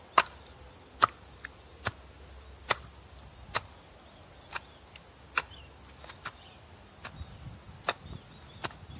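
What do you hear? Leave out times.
Small pick-mattock chopping into grassy soil.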